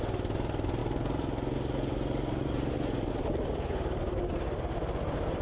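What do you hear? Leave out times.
Dirt bike engine running under way.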